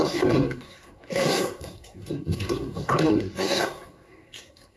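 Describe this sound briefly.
Wet eating noises of pakhala (watered rice) being eaten by hand.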